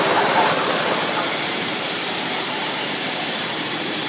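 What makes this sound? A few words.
ambience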